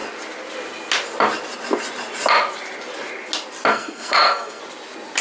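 Wooden rolling pin rolling dough out thin on a round rolling board: irregular clacks and knocks as the pin meets the board, with a few longer rolling strokes.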